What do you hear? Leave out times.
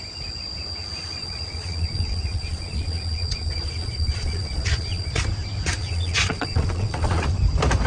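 Insects calling: one gives a steady high-pitched trill and another chirps in fast, even pulses. Under them is a low uneven rumble.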